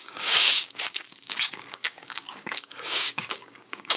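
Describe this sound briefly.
Close-miked crunching and chewing of crispy-coated Goobne Honey Curry Basasak chicken, a dense run of crackly bites and chews.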